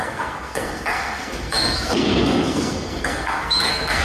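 Table tennis ball clicking back and forth off paddles and table in a fast doubles rally, about two to three hits a second, with one harder hit a little after two seconds. Two short high squeaks come in between the hits.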